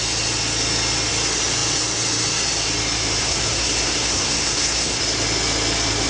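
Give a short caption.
Homemade band sawmill running steadily, its band blade sawing lengthwise through a birch log under the even drone of the mill's drive motor.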